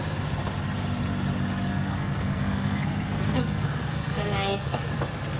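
Car engine running at low speed with road noise, heard from inside the cabin on a slow dirt-road drive: a steady low hum that rises a little in pitch partway through.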